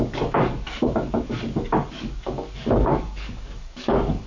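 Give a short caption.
Footsteps on loose wooden planks laid across floor joists, with wooden knocks as OSB subfloor sheets are carried and handled.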